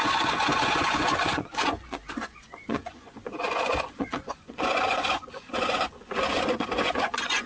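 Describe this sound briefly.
Small wooden frame handled on a metal table-saw top: scattered knocks and clicks of wood.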